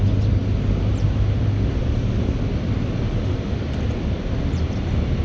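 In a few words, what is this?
motor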